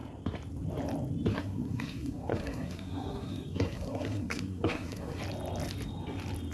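Close-miked eating sounds: chewing and the soft wet squish of rice being mixed by hand with mashed roasted eggplant, with light clicks every second or so.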